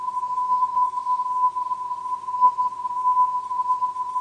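Steady 1 kHz sine test tone from a small Motorola Golden Voice loudspeaker, a single pure pitch held without change, measuring about 70 dB on the sound level meters one metre away.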